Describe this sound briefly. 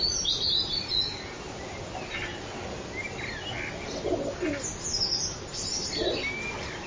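Birds chirping and calling: many short, high chirps from small birds scattered throughout, with occasional short lower-pitched calls, over a steady faint background hiss.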